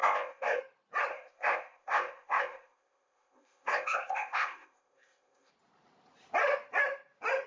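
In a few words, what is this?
dog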